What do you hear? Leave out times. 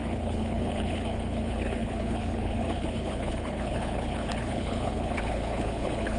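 Steady drone of a motor vehicle engine running at low revs.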